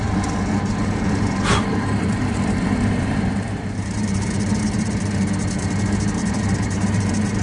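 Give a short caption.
Novidrill 400 II EDM hole-drilling machine running while its fine tube electrode erodes a small deep hole: a steady electrical hum over a constant machine noise.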